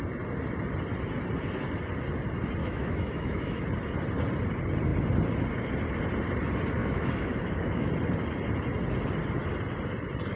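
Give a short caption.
Motorcycle engine running as the bike is ridden along a lane.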